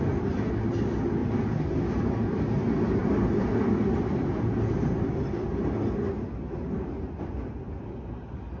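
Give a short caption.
JR East E233-0 series electric train running, heard from inside the car, its wheels clacking over the rail joints of unwelded jointed track.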